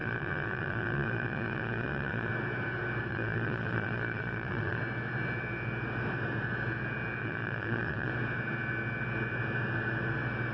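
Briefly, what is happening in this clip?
Centrifugal water chiller plant running under load: a steady loud drone with a low hum and a high steady compressor whine.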